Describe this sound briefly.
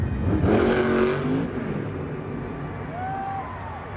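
Grave Digger monster truck's supercharged V8 running hard and revving, rising and falling in pitch as it attacks the ramps, with a few loud bangs and surges spread through.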